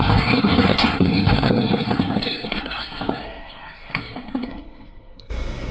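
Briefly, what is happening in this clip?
Car tyre rolling over and crushing plastic toys on paving stones, a series of loud cracks and crunches as the plastic shatters.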